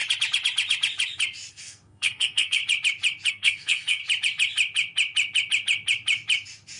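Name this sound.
bulbul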